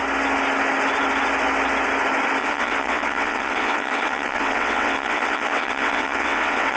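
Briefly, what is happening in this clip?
Motorboat engine running steadily, a constant hum under a loud, even rushing noise.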